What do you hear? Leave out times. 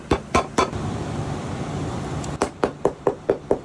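Cobbler's hammer tapping a new rubber sole guard onto a boot sole: five quick blows.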